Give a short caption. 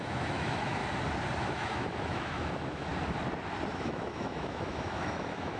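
Boeing 747-400's four jet engines running.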